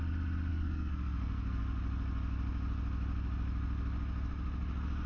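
Motorcycle engine running steadily at low speed while riding, heard from on the bike.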